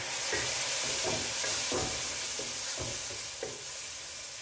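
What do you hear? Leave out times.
Onions and ground spices sizzling in a hot pan just after a splash of water.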